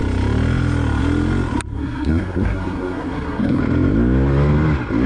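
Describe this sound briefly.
Enduro dirt bike engine running hard under a rider.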